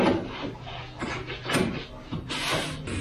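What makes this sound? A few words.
concrete trowel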